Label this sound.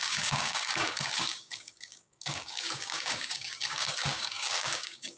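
plastic packaging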